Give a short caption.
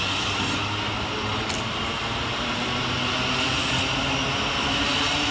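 Thameslink Class 700 electric multiple unit pulling away from the platform, its traction motors whining in several tones that slowly rise in pitch as it gathers speed.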